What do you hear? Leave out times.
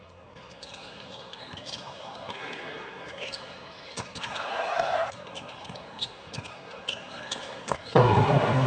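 Basketball bouncing on a hardwood court during play, with repeated sharp knocks and short squeaks from sneakers.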